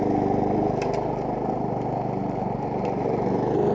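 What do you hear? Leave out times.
Briggs & Stratton single-cylinder four-stroke engine of a petrol walk-behind lawn mower running steadily while cutting grass.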